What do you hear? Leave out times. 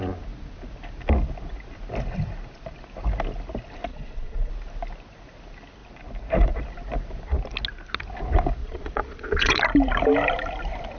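Underwater sound picked up by a camera beneath the surface: a muffled low rumble of water with scattered clicks and knocks.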